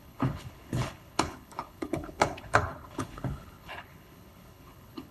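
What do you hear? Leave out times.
Scattered light clicks and ticks of long screws and plastic fan frames being handled and fitted onto a Deepcool Captain 360X AIO cooler's radiator.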